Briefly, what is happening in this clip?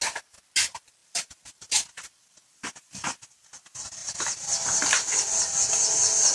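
Short, irregular rustling noises.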